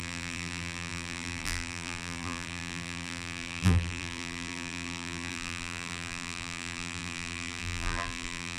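Dishes clinking as they are handled and set into a dishwasher rack, with one dull knock about halfway through and short ringing clinks near the end, over a steady hiss.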